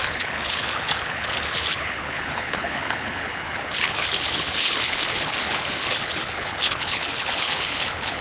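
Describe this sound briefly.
Tissue paper crinkling and rustling as model snowploughs are unwrapped and handled out of their cardboard boxes.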